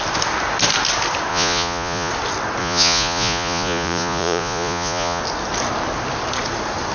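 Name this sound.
spray paint can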